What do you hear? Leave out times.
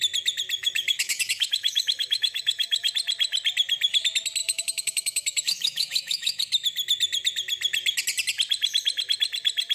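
Lovebird giving a long, unbroken ngekek.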